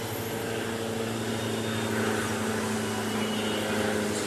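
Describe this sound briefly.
Single-engine propeller light aircraft flying overhead, its engine and propeller droning steadily, the pitch shifting slightly as it passes.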